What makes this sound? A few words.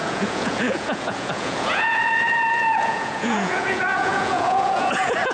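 rushing water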